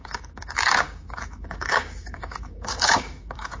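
Laminated paper frog cutouts being peeled off and pressed onto hook-and-loop (Velcro) dots on a laminated board: a few short scratchy rasps about a second apart.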